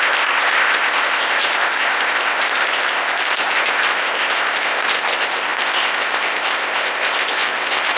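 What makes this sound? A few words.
background noise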